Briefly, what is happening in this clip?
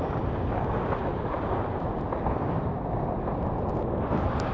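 Steady rushing of wind and water around a Hobie 16 catamaran sailing fast in strong wind.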